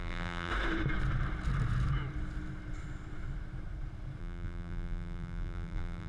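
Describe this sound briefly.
Motorbike riding on a rough dirt road: a steady low engine and wind rumble.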